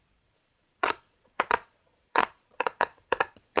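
Circular silicone pop-it fidget toy having its bubbles pressed: about a dozen short, sharp pops, a few spaced out at first and then quicker after about two seconds.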